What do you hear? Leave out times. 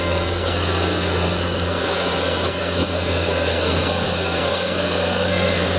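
Fendt 936 Vario tractor's six-cylinder diesel engine running under load as it pulls a nine-furrow Lemken plough through the soil.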